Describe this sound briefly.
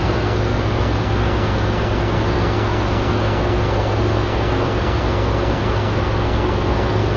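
Outboard boat engines running at speed over water rushing past the hull and wake.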